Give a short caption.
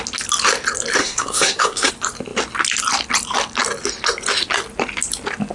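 Close-miked eating of kimchi stew with ramen noodles: wet, crunchy chewing and smacking mouth sounds.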